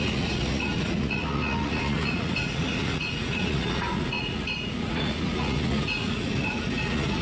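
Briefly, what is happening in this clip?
Pipe welding and grinding on a 24-inch steel pipe: a stick (SMAW) welding arc crackling, mixed with angle grinders whining against the steel. The high whine comes and goes through the steady noise.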